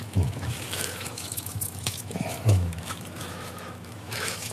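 Rinsed, wet noodles being squeezed by hand and dropped into stainless steel bowls, making scattered short wet clicks and squelches. There are brief low murmurs from a person twice.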